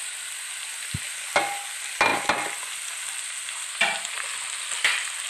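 Chopped carrot, onion and other vegetables sizzling in hot coconut oil as they are tipped into a pan and sautéed, with a steady frying hiss. A cooking utensil scrapes and knocks against the pan about half a dozen times.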